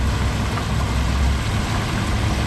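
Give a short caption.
A 48-foot motor yacht's engines running at idle as it moves slowly in toward the dock: a steady low rumble with a hiss over it.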